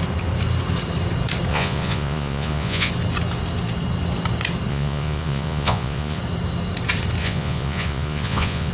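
Light handling of a tarot card in the fingers: a dozen or so scattered small clicks and ticks over a steady low background hum.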